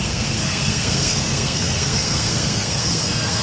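Steady outdoor ambience: insects chirring in a high, even band over a low, steady rumble.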